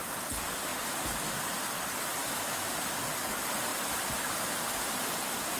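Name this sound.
creek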